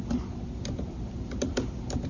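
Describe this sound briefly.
Typing on a computer keyboard: irregular, fairly quiet key clicks throughout, over a steady low room hum.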